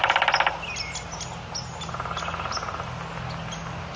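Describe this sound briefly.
Red-bellied woodpecker giving its rolling churr call.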